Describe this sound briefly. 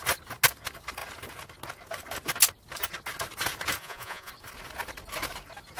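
Irregular metallic clicks, taps and scrapes of sheet-metal oven parts and a heating element being handled as an electric oven is taken apart.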